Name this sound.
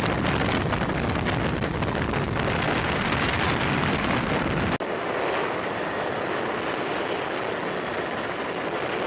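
aircraft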